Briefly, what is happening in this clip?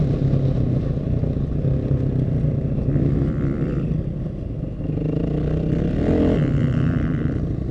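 Off-road vehicle engine running hard and revving repeatedly.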